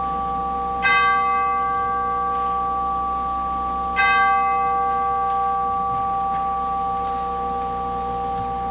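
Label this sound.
bell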